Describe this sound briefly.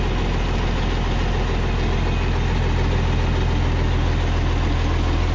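Diesel engine of a 2006 Mack Granite plow truck idling steadily, heard from inside the cab.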